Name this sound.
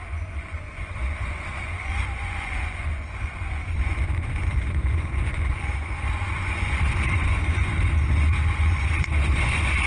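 wind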